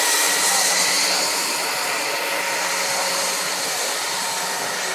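Large electric scale model helicopter, a Vario SA-341/342 Gazelle with a 2.36 m rotor, flying overhead: a steady airy whoosh of rotor blades and electric drive, a little louder about half a second in and easing slightly near the end.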